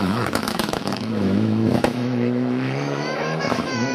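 Mitsubishi Lancer Evolution rally car passing close with its exhaust crackling and popping, then accelerating hard away. The engine note climbs, drops back at a gear change with a sharp pop about halfway, and climbs again through another upshift near the end.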